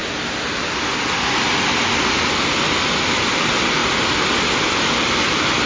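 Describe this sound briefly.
Waterfall on the Passaic River, a steady rush of falling water.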